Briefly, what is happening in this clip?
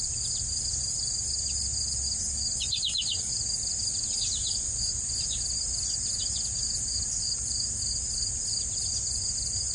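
Outdoor insect chorus.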